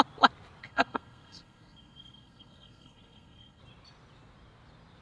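Five short, loud bursts close together in the first second or so, then faint birdsong, a wavering high warble, from about two seconds in.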